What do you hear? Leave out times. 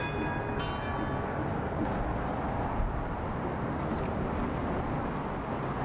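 Busy city street traffic: a steady wash of passing cars and buses.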